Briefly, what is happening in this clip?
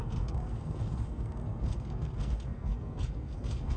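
A 2002 Porsche 911 Targa's flat-six engine running as the car accelerates and corners, heard from inside the cabin. Frequent sharp clicks and rattles sound over the low engine drone.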